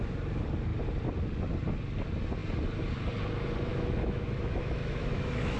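Motor vehicle running on the move, with road rumble and wind on the microphone. A faint steady tone comes in about halfway, and a hiss swells near the end.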